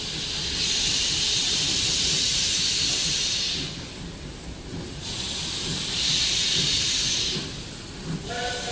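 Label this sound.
steam locomotive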